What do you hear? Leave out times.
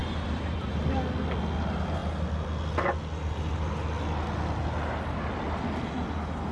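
Steady low rumble of nearby motor-vehicle traffic.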